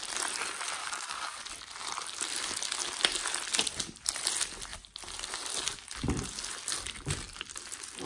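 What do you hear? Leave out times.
Clear crunchy foam-bead slime (floam) being squeezed, pressed and stretched by hand, the foam beads crackling and popping continuously.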